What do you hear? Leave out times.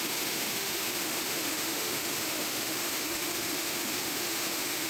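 Waterfall pouring and splashing over rock: a steady, even rush of falling water.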